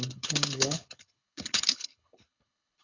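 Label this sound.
keyboard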